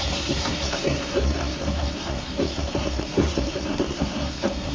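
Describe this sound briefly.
Bosch front-loading washing machine in its wash cycle: the drum turning, laundry sloshing and splashing through soapy water.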